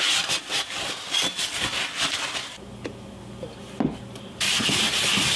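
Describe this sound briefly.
A tap running into a bathroom sink while a steel axe head is scrubbed and rubbed clean, with quick rubbing strokes over the hiss of the water.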